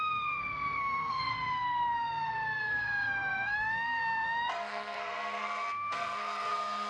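Fire engine siren wailing, its pitch falling slowly for about four seconds and then rising again. From about four and a half seconds in, a steady lower horn tone sounds under it.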